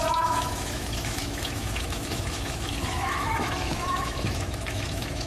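Hot oil sizzling steadily in a frying pan, with a few light scrapes and clicks of a spatula.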